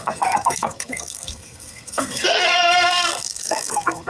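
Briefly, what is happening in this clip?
Goat bleating: two long, wavering bleats.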